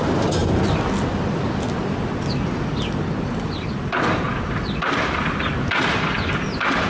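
Footsteps of a person walking on gritty pavement, one step a little under every second, from about four seconds in, with a single thump about half a second in. Faint bird chirps sound in the background.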